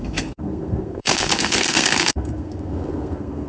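Rapid, crisp crackling for about a second, from dry, crunchy bhel puri ingredients (puffed rice, sev, puri) being handled and mixed.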